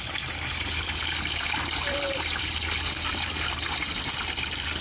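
Water from a garden hose running steadily into a shallow plastic tub that is already partly filled, a continuous trickle and splash.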